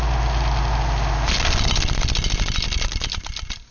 reel to reel tape machine start stop rewind with spinout flappy
flappy, tape, spinout, rewind, reel, stop, machine, start